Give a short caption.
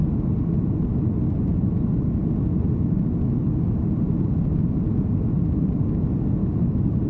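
Steady cabin noise of an Airbus A330-243 climbing after takeoff: the roar of its Rolls-Royce Trent 700 engines and the rush of air, heard inside the cabin from a seat behind the wing. A deep, even rumble that holds unchanged.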